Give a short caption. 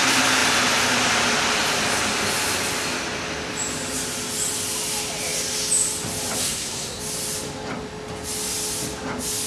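Doosan Puma V400M CNC vertical turning lathe running under power.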